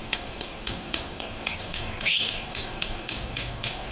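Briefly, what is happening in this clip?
A caged masked lovebird chirping: sharp, high-pitched chirps and clicks in quick bursts with short pauses between, some bursts fast runs of several calls.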